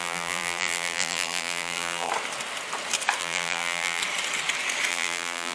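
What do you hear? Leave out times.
Model freight train running past on the layout's track: the rolling clatter of its wheels and the whine of its motor grow louder as it comes close.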